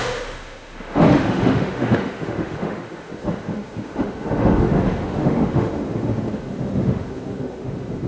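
Thunderstorm: a sudden clap of thunder about a second in, then rolling rumbles that swell and fade several times over steady rain.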